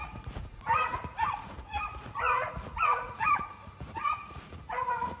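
A beagle baying in a run of short, high yelping notes, about two a second. This is a hound giving voice as it runs a snowshoe hare's track.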